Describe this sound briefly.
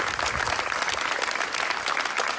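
Crowd applauding steadily: dense, sustained clapping from many hands.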